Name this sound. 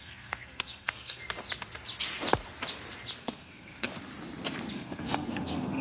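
bird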